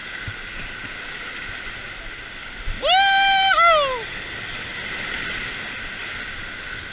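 Whitewater rapids rushing steadily around an inflatable raft. About halfway through, a rafter gives one long high yell that holds its pitch, then drops away.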